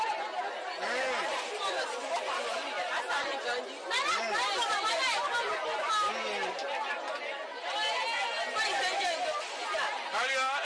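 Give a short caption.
Several people talking loudly over one another in unbroken, overlapping chatter, in a language the recogniser could not write down.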